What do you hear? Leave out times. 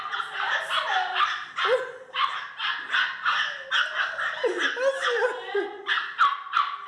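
Two pinschers, an adult and a puppy, barking at each other in rapid, nonstop bursts of angry yapping.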